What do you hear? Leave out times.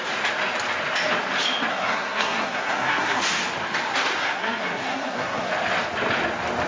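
Roller-coaster bobsled car running along its steel track, a continuous rattling rumble with many sharp clacks from the wheels.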